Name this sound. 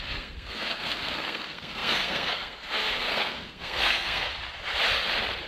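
footsteps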